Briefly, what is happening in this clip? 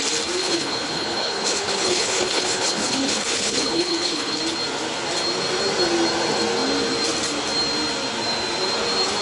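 Upright bagless vacuum cleaner running over a thick shag rug, with a steady high whine. Its motor hum wavers up and down as the vacuum is pushed back and forth.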